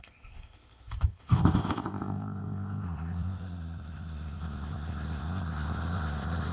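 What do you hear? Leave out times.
BMW E39 540i's 4.4-litre V8 on a cold start, running loud through hollowed-out catalytic converters.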